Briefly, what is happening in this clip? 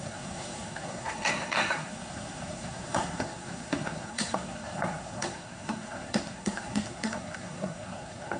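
Black beans boiling hard in sweetened soy sauce in an enamel pot, a steady bubbling.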